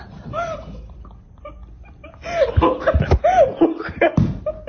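People laughing: a short chuckle about half a second in, then a loud burst of laughter from about two and a half seconds in that lasts a couple of seconds.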